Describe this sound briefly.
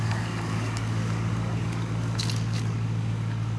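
Steady low hum of an idling vehicle engine.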